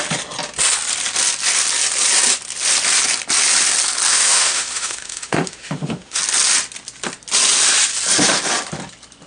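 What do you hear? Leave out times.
Thin protective plastic film being peeled off a cordless phone's base and handset and crinkled in the hand, in irregular stretches of crackly rustling with short pauses between.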